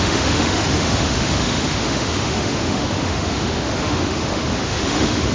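Ocean waves crashing and washing over shoreline rocks, a steady rush of surf and foam with no single break standing out.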